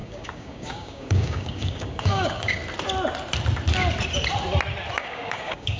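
Table tennis rally: the plastic ball clicking sharply off rackets and the table, several times in quick pairs, with thuds and squeaks of the players' footwork on the court floor.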